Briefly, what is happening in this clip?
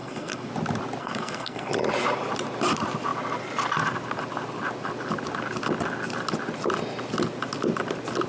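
Small screwdriver prying and scraping at the plastic landing-gear leg where it joins the motor housing of a DJI Mavic 2 drone arm: irregular light clicks and scrapes.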